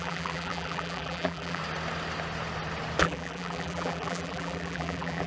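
Car engine idling steadily. A single sharp bang about three seconds in is the hood being slammed shut.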